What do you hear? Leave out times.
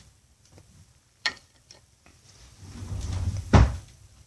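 Small plastic toy figures and a wooden toy cart handled on a carpet.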